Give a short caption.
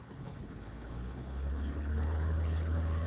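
Motorboat engine running, with a rushing wash of water and wind.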